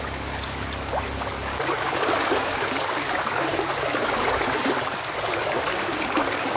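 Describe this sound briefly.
Shallow river riffle: water rushing and splashing over rocks close to the microphone, a steady, fluctuating rush.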